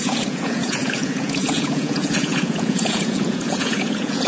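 Water rushing and splashing along the hull of a moving boat, over a steady low drone.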